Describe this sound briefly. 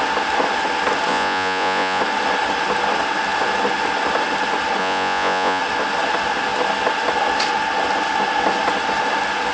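Small lathe running steadily with a constant whine from its motor and drive, while a 2.3 mm drill bit in the tailstock chuck bores into the spinning acetal rod.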